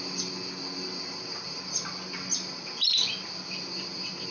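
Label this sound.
canary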